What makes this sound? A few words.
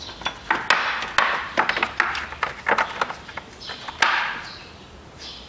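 parts handling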